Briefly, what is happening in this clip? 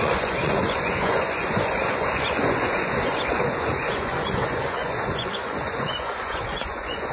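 Shallow river water splashing and rushing as hippos wade through it, with wind noise on the microphone.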